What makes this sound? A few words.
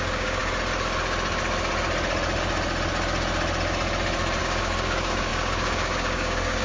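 tractor engine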